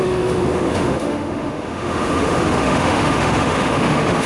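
Richpeace CNC automatic pattern sewing machine running, its sewing head stitching through a clamped template, over steady factory machine hum. The running gets louder about two seconds in, with a thin steady whine from then on.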